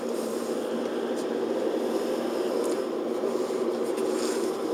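Steady car driving noise heard inside the cabin, a low hum of engine and tyres, picked up by a camcorder mounted on the dashboard.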